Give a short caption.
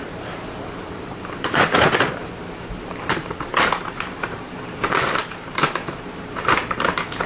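Dogs moving about on a tile floor, their claws clicking and scuffing in irregular short clicks, with brief rustling noises.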